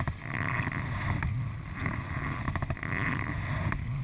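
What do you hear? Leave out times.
Kayak paddle strokes splashing in a steady, repeating rhythm, with water washing along the hull and wind rumbling on the microphone.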